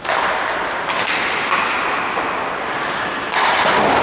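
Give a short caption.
Ice hockey play on the ice: several sharp clacks of sticks and puck.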